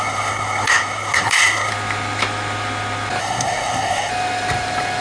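Three sharp plastic clicks as the two halves of a small plastic air purifier housing are snapped together, followed by a few faint taps as it is set down, over a steady low hum.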